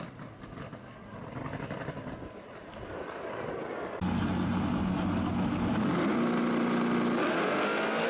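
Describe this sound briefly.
Drag-racing car engines revving hard through a burnout and staging.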